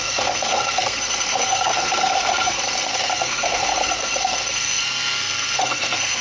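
Electric hand mixer with a whisk attachment running steadily in a cup, whipping egg yolks and oil into mayonnaise, with an uneven chatter from the whisk in the thickening mixture. Near the end it is switched off and its whine falls away.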